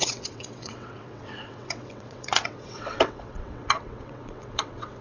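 Scattered light clicks and taps of cables being handled and plugged into the miner's Ethernet and barrel-jack power ports, about seven in all, over a steady low hum.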